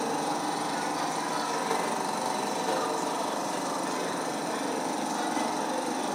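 Small DC gear motors and servos of a tabletop conveyor and robotic sorting arm running, a steady motor whir with a held buzzing tone.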